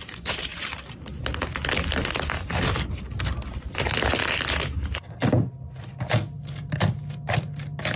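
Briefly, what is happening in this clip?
Hand-played slime: a string of sharp clicks and pops as pink slime is stretched and pressed.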